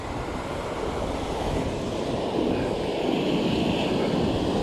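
Surf washing up the beach, mixed with wind rumbling on the microphone; the wash grows a little louder about three seconds in.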